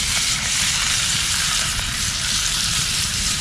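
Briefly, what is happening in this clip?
Cajun-seasoned trout fillets frying in butter in a hot skillet, a steady sizzle as the fish blackens.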